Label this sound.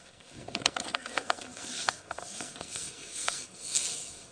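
fawn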